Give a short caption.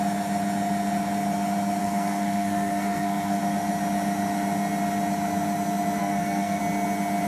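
Beko WMP511 washing machine in its final spin (800 rpm), the drum turning at a steady high speed with a constant motor hum and whine.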